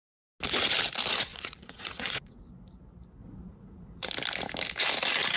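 Thin plastic L.O.L. Surprise blind-bag wrappers crinkling and tearing, in two bursts of about two seconds each with a short lull between, starting and stopping abruptly.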